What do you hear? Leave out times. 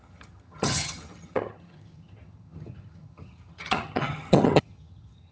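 Clunks and scrapes of steel suspension parts being handled as the steering knuckle is bolted on: a handful of separate knocks and scrapes.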